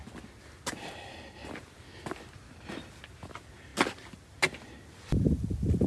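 Footsteps on bare rock and gravel: a few scattered scuffs and steps over a faint background. A louder, uneven low rumble comes in near the end.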